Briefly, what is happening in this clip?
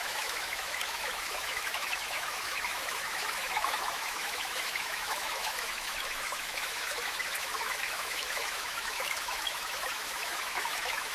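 Steady running water, an even rushing sound that holds without change throughout.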